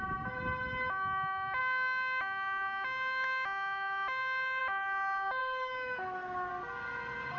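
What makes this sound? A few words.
police siren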